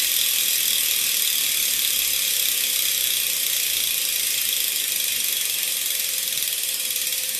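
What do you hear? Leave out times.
Freehub pawls of a freely spinning road-bike rear wheel, ticking rapidly as the wheel coasts down. The ticking gets gradually quieter as the wheel slows.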